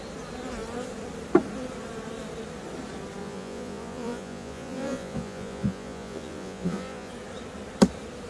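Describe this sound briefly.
Honeybees buzzing steadily around a wooden hive.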